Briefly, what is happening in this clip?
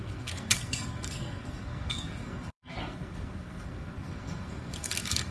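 A metal spoon clicks and scrapes against a parchment-lined baking tray as sliced fennel is spread out, with a few sharp clinks.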